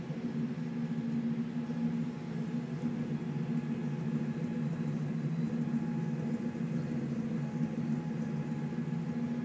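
Honda H22 2.2-litre DOHC VTEC four-cylinder in an EJ1 Civic idling steadily through a Skunk2 Mega Power cat-back exhaust with no catalytic converter, a low, even exhaust drone with no revs.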